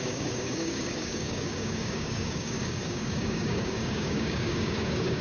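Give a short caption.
Freight cars (tank cars, covered hoppers and boxcars) rolling past at speed: a steady rumble of steel wheels on rail with thin, high-pitched wheel squeals on and off.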